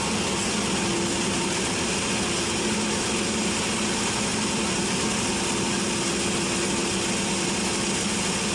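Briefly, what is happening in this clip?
Large 42 band sawmill running steadily, its band blade ripping a teak log, with a constant machine hum under the noise of the cut.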